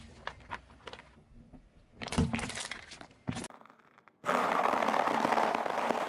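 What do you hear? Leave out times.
A car tyre slowly crushing one thing after another. First a drink pouch bursts with a short squirt.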